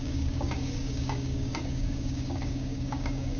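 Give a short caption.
Masala-stuffed okra sizzling in mustard oil in a stainless steel kadhai while a wooden spatula stirs it, with frequent short scrapes and taps on the pan over a low steady hum.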